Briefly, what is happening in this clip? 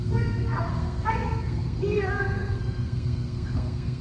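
A dog barking in short clusters of sharp barks.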